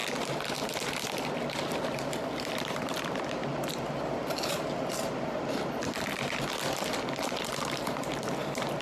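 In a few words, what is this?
chewing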